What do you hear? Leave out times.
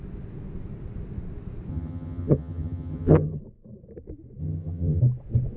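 Underwater rumble of water moving around a freediver's camera, with a few sharp clicks and knocks.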